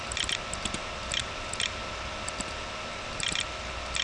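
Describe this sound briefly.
Computer mouse button clicking about twenty times at an uneven pace, some clicks in quick pairs, as keys on an on-screen keyboard are clicked one by one. A steady electrical hum runs underneath.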